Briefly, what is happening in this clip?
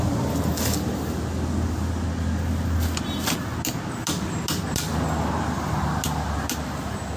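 Sharp metal taps and clinks of a hammer driving a screwdriver against the staked axle nut of a Suzuki Multicab's front hub, knocking out the crimped collar so the nut can turn.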